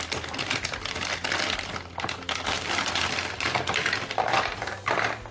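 Thin clear plastic bag crinkling and crackling irregularly as Play-Doh cans are handled and pulled out of it.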